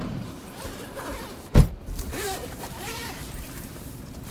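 A single sharp thump about two seconds in, against faint handling sounds inside a car as a package is checked.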